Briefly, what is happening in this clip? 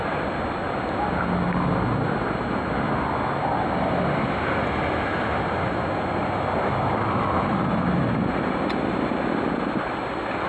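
Jeep Grand Cherokee SUV driving slowly through snow: a steady mix of engine and tyres on snow under wind noise on the microphone, swelling a few times.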